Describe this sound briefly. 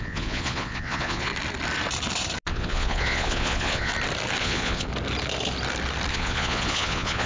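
Plastic instant-noodle wrappers being torn open and crinkled by hand, a continuous crackly rustling with many small clicks.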